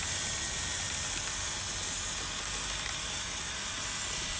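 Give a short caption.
RC off-road truck's tyres churning slowly through wet mud and slush, a steady wet hiss.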